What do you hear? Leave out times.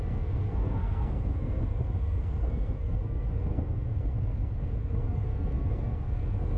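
Wind buffeting the microphone of a camera riding along in a bicycle race at speed: a steady, loud low rumble.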